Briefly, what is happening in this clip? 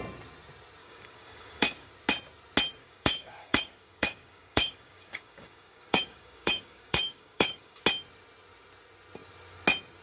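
Hand hammer striking a hot knife blade on an anvil, forging coil-spring steel.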